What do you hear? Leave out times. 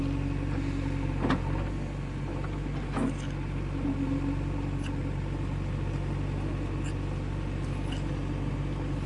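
JCB 3DX backhoe loader's diesel engine running steadily.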